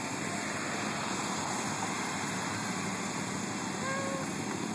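A procession of Can-Am Spyder three-wheeled motorcycles riding past at parade pace, their Rotax V-twin engines and tyres making steady engine and road noise.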